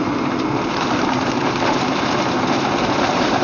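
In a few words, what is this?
excavator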